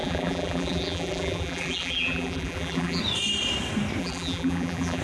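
Parakeets calling: short screeches falling in pitch, repeated about once a second, the loudest about three seconds in.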